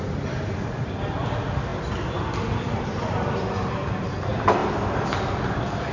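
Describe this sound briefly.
Table tennis balls clicking off paddles and tables, with voices in the hall over a steady low background hum.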